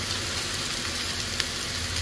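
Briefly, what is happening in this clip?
Sausage patties sizzling steadily on a hot flat-top griddle as they fry in their own fat, with a couple of faint clicks.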